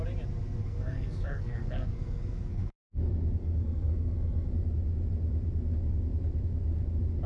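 New Holland TR88 combine running, heard from inside the cab as a steady low drone. The sound drops out for a moment a little over two and a half seconds in, then the drone resumes, heavier and more even.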